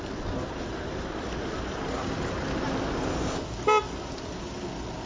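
Outdoor street ambience with a steady low background hum, broken by one short vehicle horn beep about three and a half seconds in.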